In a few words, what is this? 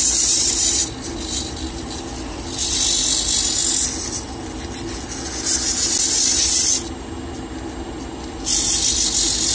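marker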